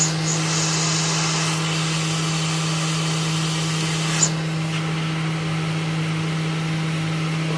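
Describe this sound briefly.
Hot air rework station blowing a steady rush of air onto a phone motherboard to desolder a shorted component.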